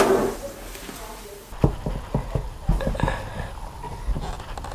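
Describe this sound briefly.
Handling noises: scattered knocks and clicks as large glass jars are lifted, set down and carried out through a window.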